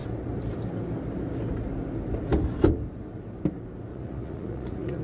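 Motor vehicle being driven, heard from inside the cabin: a steady low engine and road hum, with a few short knocks or rattles near the middle.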